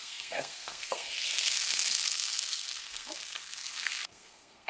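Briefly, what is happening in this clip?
Halibut pieces pan-frying in olive oil in a skillet.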